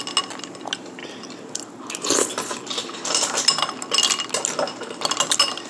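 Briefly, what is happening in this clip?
Metal spoon clinking and scraping against a ceramic bowl while stirring and scooping fruit in coconut water.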